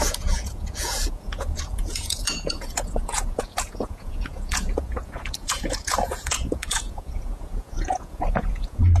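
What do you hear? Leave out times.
Close-up eating sounds: rice and braised dried tofu chewed with many small, irregular wet clicks as they are shovelled in from a bowl with chopsticks.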